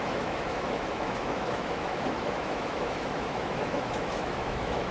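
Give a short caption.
Steady rain falling on concrete and wet tiles, an even hiss with a few faint ticks of drops.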